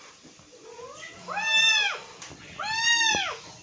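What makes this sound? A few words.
kitten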